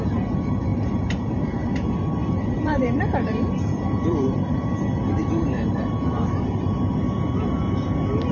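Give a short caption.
Airliner cabin noise during the climb after take-off: the steady rush of engines and airflow heard from inside the passenger cabin, with a faint steady high whine over it.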